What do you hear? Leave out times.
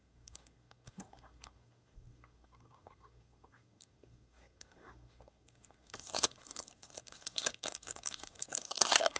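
Foil trading-card pack wrapper being torn open and crinkled by hand.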